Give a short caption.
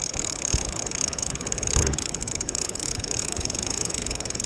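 Fishing reel being cranked to retrieve a hooked fish, a fast steady run of fine clicks, over wind on the microphone and surf washing on the rocks.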